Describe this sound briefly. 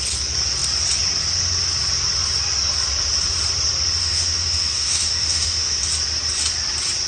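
Insects droning steadily on one high, unbroken pitch, with short swishes at irregular intervals as a wooden-handled broom or stick is worked over a stone grave slab.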